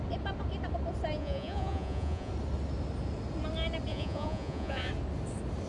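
Steady low rumble of city traffic from the streets below, with a woman's voice speaking briefly over it.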